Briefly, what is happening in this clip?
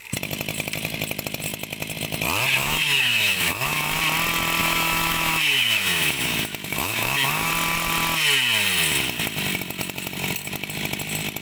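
A 26 cc two-stroke brush cutter engine idling and being revved hard several times.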